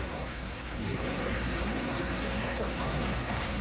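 Chunks of steak meat sizzling steadily in a frying pan as they brown.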